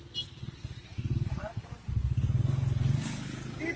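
A vehicle engine running close by, swelling from about a second in, loudest past the middle, then easing off near the end.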